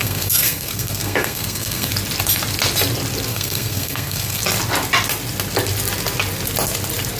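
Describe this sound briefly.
Chapila fish frying in hot oil in a kadai: steady sizzling and crackling spatter, with a flat metal spatula scraping and turning the fish in the pan.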